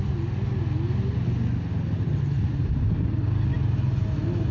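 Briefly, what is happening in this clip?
Jet ski engines running on the water: a steady low engine drone with a higher engine tone that keeps rising and falling as the throttle and load change.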